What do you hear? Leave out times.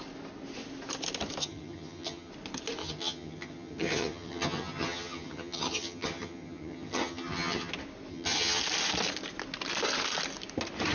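Handling food in a refrigerator: scattered knocks and clicks of containers being moved.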